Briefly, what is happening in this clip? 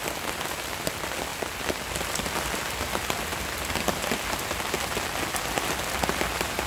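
Steady rain falling.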